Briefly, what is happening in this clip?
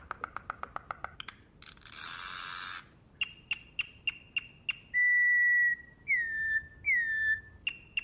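Campo troupial (corrupião) singing: clear whistled notes, some held steady and some slurring up and down, broken by a few loud harsh rasping notes and fast rattling trains of clicks.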